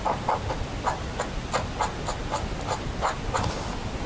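Dip pen's metal nib scratching on lined paper in short, faint strokes, about three a second, as it inks in a small drawing.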